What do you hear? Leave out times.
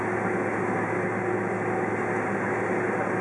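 Steady cabin noise of a Boeing 767-400ER taxiing, its turbofan engines running at low power and heard through the fuselage as a constant low hum with faint steady tones.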